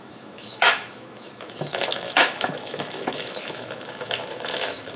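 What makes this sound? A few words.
slime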